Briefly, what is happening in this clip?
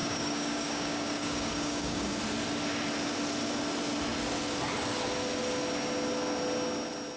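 Colchester Tornado 220M CNC lathe running, its spindle turning a workpiece in the chuck: a steady, loud hissing whir with a constant whine.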